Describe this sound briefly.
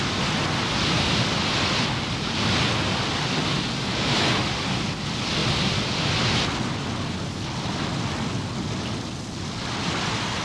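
Sea water rushing and breaking along a ship's hull.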